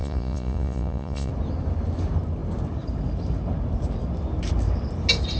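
Outdoor seaside ambience: a steady low wind rumble on the microphone, with light scattered clicks of footsteps and a short high chirp about five seconds in.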